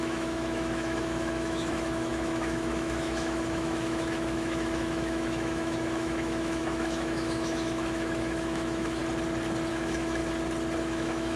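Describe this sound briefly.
Steady machine hum with a few constant pitches and no change in level.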